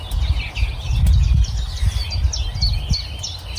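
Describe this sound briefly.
Woodland birdsong.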